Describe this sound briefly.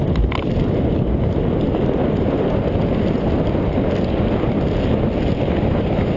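Downhill mountain bike descending a loose gravel track at speed: a steady, loud rumble of tyres on gravel and wind on the microphone, with a few sharper clicks and rattles from the bike over rough ground.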